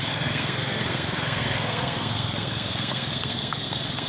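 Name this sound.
vehicle engine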